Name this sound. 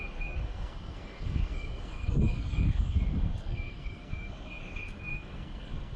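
wind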